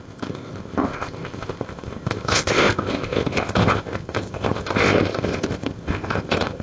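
Wrapper of a LEGO trading-card pack being torn open and crinkled by hand: irregular crackling and tearing, loudest about two and a half seconds in and again about five seconds in.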